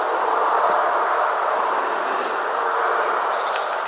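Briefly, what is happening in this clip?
Small birds give short, high chirps scattered through a steady wash of outdoor background noise that has a faint steady tone in it.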